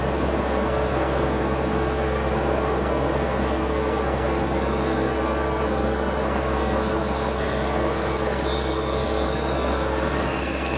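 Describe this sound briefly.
CNC machining center running an inertia-actuated back spotfacing tool.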